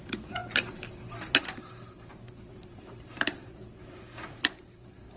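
Irregular sharp plastic clicks and clacks as a one-handed Quick-Grip bar clamp is squeezed tight onto a plastic pump housing, pressing its air chamber and liquid chamber together. About half a dozen clicks over a few seconds, spaced unevenly.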